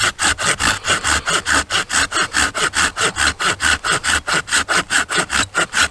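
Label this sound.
hand saw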